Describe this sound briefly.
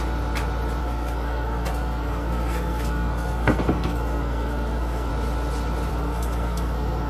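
Room air conditioner running with a steady hum.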